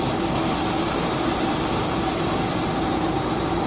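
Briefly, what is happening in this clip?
Diamond DA-42 Twin Star light twin's two propeller engines running steadily, a constant drone with a steady hum.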